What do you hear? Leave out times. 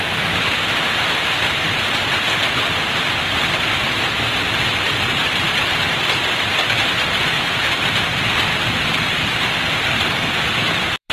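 Heavy rain falling on a tin roof as a steady, dense hiss, with low thunder rumbling underneath.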